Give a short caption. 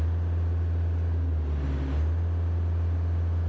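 Engine of a 2002 JLG 660SJ 4x4 telescopic boom lift running steadily while the raised boom and platform are worked.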